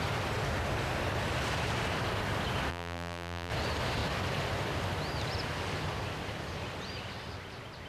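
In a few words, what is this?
wind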